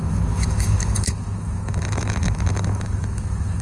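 A pocket lighter struck once with a single sharp click about a second in, lighting it to shrink heat-shrink tubing over spliced car wiring, against a steady low background rumble.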